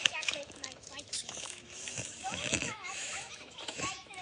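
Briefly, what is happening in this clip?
Children's voices in the background, talking and calling out quietly, with a few short clicks and knocks mixed in.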